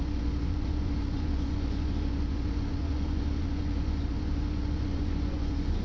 Sound effects > Vehicles
2005 New Flyer D40LF Transit Bus #2 (MiWay 0558)
I recorded the engine and transmission sounds when riding the Mississauga Transit/MiWay buses. This is a recording of a 2005 New Flyer D40LF transit bus, equipped with a Cummins ISL I6 diesel engine and Voith D864.3E 4-speed automatic transmission. This bus was retired from service in 2023.
2005, bus, cummins, d40, d40lf, d40lfr, driving, engine, flyer, isl, mississauga, miway, new, public, ride, transit, transmission, transportation, truck, voith